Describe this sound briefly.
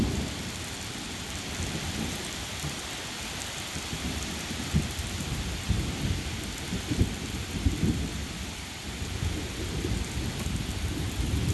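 Heavy rain falling steadily on pavement and grass.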